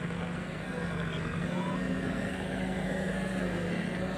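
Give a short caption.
Tractor diesel engine pulling hard under load, hauling a loaded trolley up a dirt bank.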